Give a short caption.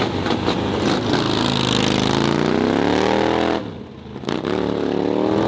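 V-twin cruiser motorcycle's engine revving up and falling back over and over as it is ridden through stunt manoeuvres.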